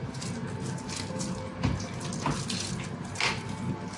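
Soft, wet squishing of roasted onions being squeezed out of their skins by hand, with one sharp click about three and a half seconds in.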